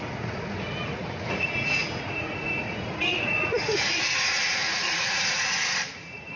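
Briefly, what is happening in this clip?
Handheld fire extinguisher discharging in two long hissing bursts.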